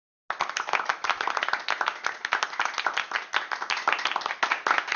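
Applause: dense, irregular hand clapping that starts abruptly about half a second in.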